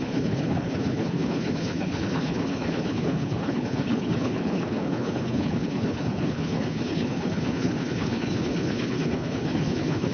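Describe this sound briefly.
Railway train running along the track: a steady, even rumble that holds without a break.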